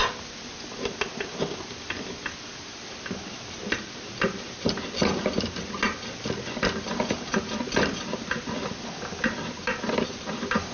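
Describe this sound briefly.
Small irregular clicks and metallic taps of a screwdriver working the screws of a metal gripper profile.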